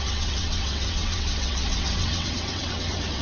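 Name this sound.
car engine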